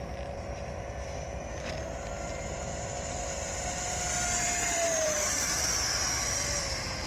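70 mm electric ducted fan of an RC Kyosho F-86 Sabre jet whining as the model flies past. The high whine swells to its loudest about five seconds in, drops in pitch as the plane goes by, then fades.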